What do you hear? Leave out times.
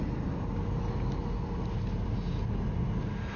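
Cabin noise of a Boeing 737-900ER in flight.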